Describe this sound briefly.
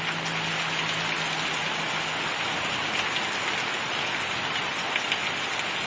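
Heavy rain pouring steadily onto a flooded street, grass and trees, a constant hiss of falling water.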